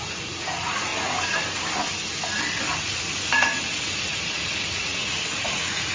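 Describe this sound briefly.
Whole spices sizzling in hot oil in an aluminium pot.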